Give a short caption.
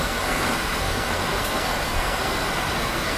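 A Lasko high-velocity fan and three box fans running together on low speed, a steady rush of air.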